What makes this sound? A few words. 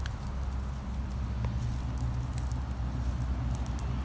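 footsteps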